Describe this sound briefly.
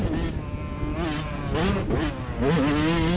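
Motocross dirt bike engine revving hard, its pitch climbing and falling again and again as the rider works the throttle and shifts around the track.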